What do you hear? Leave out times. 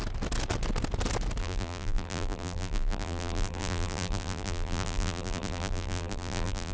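Loud wind buffeting the microphone on a touring motorcycle at cruising speed, with the motorcycle's engine running steadily underneath.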